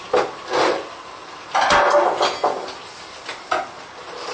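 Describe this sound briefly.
Hard plastic clacks and knocks as a car headlamp's lens is worked off its plastic housing and the parts are handled on a wooden table. There are about seven sharp knocks.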